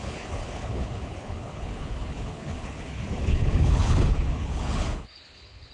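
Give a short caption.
Engine and road noise of a moving car, a steady low rumble heard from inside the car.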